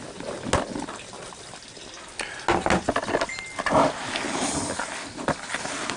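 Gozzer maggots tipped from a plastic tray into a plastic bucket of damp sawdust and stirred in by hand: irregular rustling and scraping with a few sharp knocks, the clearest about a second in and near three seconds.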